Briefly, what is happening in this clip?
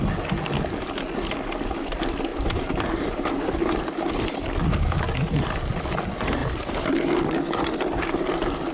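A vehicle moving slowly over a rough dirt track, with a steady low rumble and scattered knocks and crunches from stones under it.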